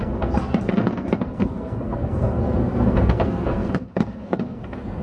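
Aerial fireworks shells bursting in quick succession: a continuous low rumble with many sharp cracks and bangs, one strong bang about four seconds in.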